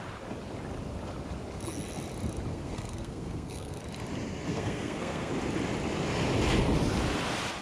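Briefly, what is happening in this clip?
Small ocean waves breaking and washing around the wader's feet.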